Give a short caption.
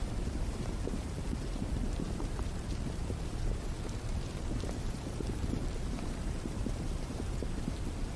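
Wind in a snowstorm buffeting the microphone: a steady, loud low rumble with a fainter hiss above it.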